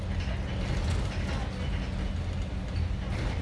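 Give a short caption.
Scania K230UB bus's five-cylinder diesel engine running steadily under way, heard from inside the saloon, with road noise and interior fittings rattling and clicking now and then.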